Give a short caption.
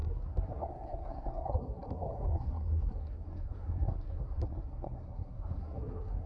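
Dishwasher main wash heard from inside the tub: water from the spray arms sprays over the dishes and racks over a steady low rumble of the wash pump, with scattered sharp clicks of water striking. The detergent has already been released, so this is the detergent wash.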